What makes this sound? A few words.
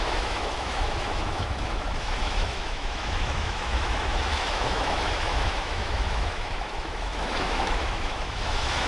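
waves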